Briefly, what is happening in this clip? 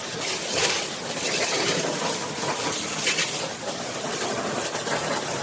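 High-pressure washer jet spraying water onto a car and the wet floor: a steady hiss with splashing.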